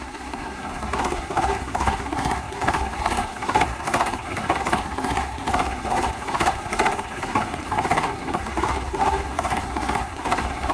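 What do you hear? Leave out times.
Tractor engine running steadily with an even, rapid chug.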